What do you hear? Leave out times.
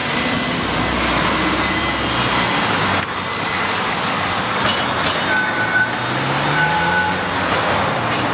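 Electric streetcar and car traffic passing on a city street, a steady traffic noise.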